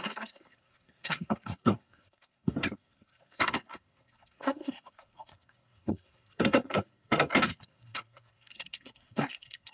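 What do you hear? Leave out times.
Hand-tool work on a snowmobile's chaincase.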